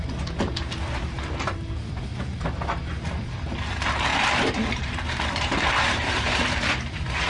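Crumpled brown kraft packing paper rustling and crinkling as hands dig through a cardboard shipping box, with scattered light taps and knocks. The rustling gets louder from about three and a half seconds in.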